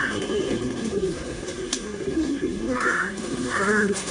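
Lakha fancy pigeons cooing, low wavering coos overlapping without a break, with two short higher sounds about three and four seconds in.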